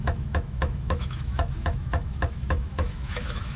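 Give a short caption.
Steel meat cleaver chopping cooked meat on a thick round wooden chopping block.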